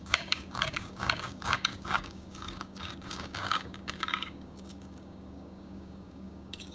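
Serrated steak knife sawing through a seared steak, the blade scraping and clicking against the plate in quick strokes for about five seconds, then stopping. One more short scrape comes about six and a half seconds in.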